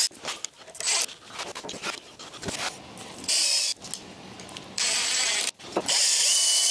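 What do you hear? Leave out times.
Cordless drill driving screws into a wooden 2x2 frame in short bursts, with knocks of wood and tool in between.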